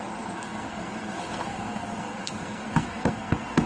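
Four quick sharp knocks, a plastic doll tapped against a hard floor as it is walked in. Before them, for about three seconds, there is only a faint steady room hum.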